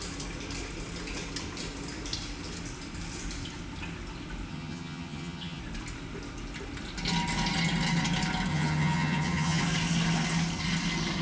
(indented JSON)
{
  "title": "National Gallery, London, UK - Men's Toilets - National Gallery",
  "date": "2016-02-10 16:30:00",
  "description": "Recorded with a pair of DPA 4060s into a Marantz PMD661",
  "latitude": "51.51",
  "longitude": "-0.13",
  "altitude": "26",
  "timezone": "Europe/London"
}